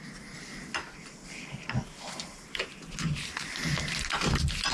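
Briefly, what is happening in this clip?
Scattered metallic clinks and knocks of copper pipe and fittings being handled and fitted together on water heater supply piping.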